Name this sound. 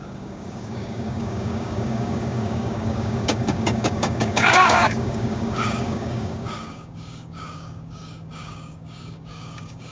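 car interior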